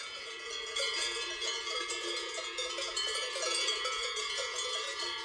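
Many cowbells on a herd of cattle clanking and ringing together as the cows walk, the strikes irregular and overlapping.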